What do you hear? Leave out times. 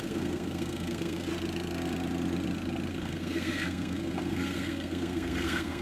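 Vibrating plate compactor's small engine running steadily, the plate vibrating against fresh asphalt with a constant hum.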